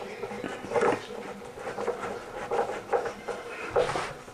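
Hand screwdriver turning a screw up into the underside of a wall shelf: a few irregular clicks and scrapes as the screw is driven home.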